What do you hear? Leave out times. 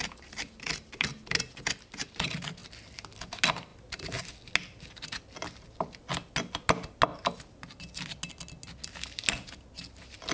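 Rotted wood of the old handle being broken away and picked out of the rusted eye of an Austro-Hungarian 1896 military pickaxe head with a metal pick.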